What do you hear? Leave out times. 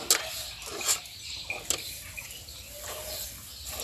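Cow being hand-milked into a steel pail: rhythmic squirts of milk hitting the milk already in the pail, with a few sharp clicks.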